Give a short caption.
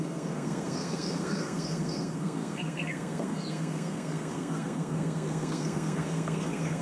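Outdoor ambience of scattered short bird chirps and calls.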